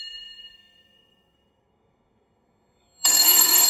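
Telephone bell ringing: the last ring dies away over about a second, then after a silent pause the next ring starts just over three seconds in. The call is going unanswered.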